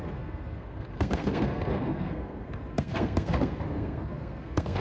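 Aerial display fireworks going off: a loud run of sharp bangs over a steady rolling rumble, with the strongest cracks about a second in, around three seconds in, and near the end.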